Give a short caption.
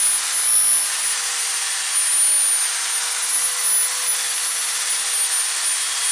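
Electric drill spinning a felt polishing wheel with a steel scissor blade held against it, a steady motor whine over an even hiss.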